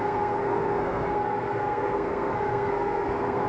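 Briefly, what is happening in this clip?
Steady machine hum with a constant whine, unchanging throughout.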